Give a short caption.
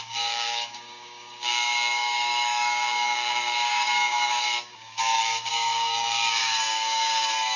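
A steel nail ground against sandpaper glued to a spinning hard-disk platter.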